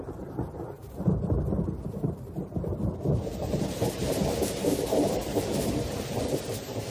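Thunderstorm: thunder rolls and rumbles, with a loud fresh roll about a second in. The steady hiss of heavy rain sets in about halfway through.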